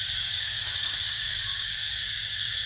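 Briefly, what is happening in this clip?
Steady, high-pitched insect chorus with a couple of fixed tones, over faint soft clicks and a few brief squeaks.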